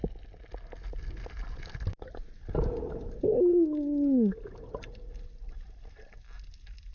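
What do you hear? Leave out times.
Underwater sound picked up by a freediver's camera: a low rumbling wash with a few knocks and a faint steady hum.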